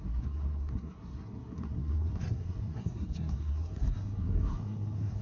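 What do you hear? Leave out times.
Car cabin noise while driving.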